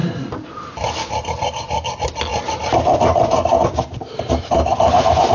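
Junior hacksaw sawing through an over-long 3.5 mm socket screw to shorten it: quick rasping strokes with a metallic ring, starting about a second in.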